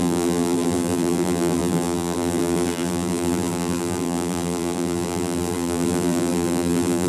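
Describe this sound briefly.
Boeing 737 jet engines heard from inside the cabin by the wing.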